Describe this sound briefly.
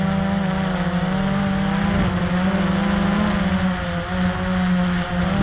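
A drone's electric motors and propellers buzzing close to its onboard microphone, the pitch wavering up and down as the throttle changes.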